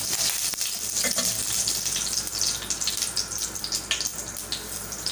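Cumin seeds, curry leaves and fenugreek seeds sizzling in hot oil, a steady hiss with many small crackling pops as the whole spices splutter: the tempering stage, the oil hot enough for the seeds to crackle.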